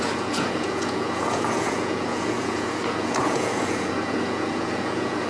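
Ragdoll kittens playing on a hardwood floor: two sharp knocks, one right at the start and one about three seconds in, with a few lighter taps between, over a steady background hiss.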